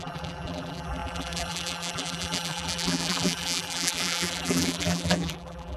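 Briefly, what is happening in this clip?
Road traffic: a vehicle passing.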